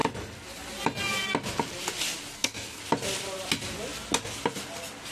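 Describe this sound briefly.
Cleaver chopping mutton on a wooden stump block.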